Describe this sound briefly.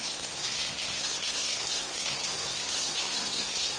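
Steady rain falling on a wet paved terrace, an even hiss full of fine crackling drop hits.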